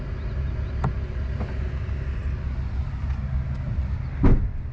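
Steady low rumble of a vehicle engine running close by, with a couple of faint clicks and one louder short thump about four and a half seconds in.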